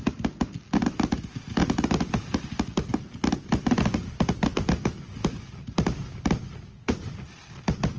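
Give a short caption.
Fireworks barrage.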